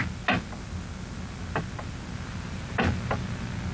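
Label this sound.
knock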